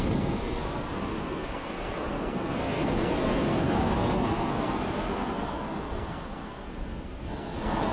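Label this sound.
surf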